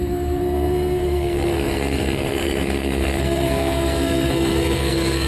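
Synergy E7se electric RC helicopter in flight: a steady whine from its motor and main rotor blades, growing louder about one and a half seconds in as the helicopter comes closer.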